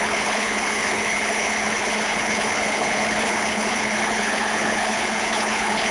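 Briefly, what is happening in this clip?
Old turret lathe running under power: its electric motor, belt drive and headstock gearbox make a loud, steady mechanical hum and whir.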